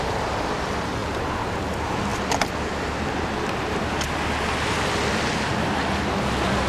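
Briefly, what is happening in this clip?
Steady city street traffic noise with wind.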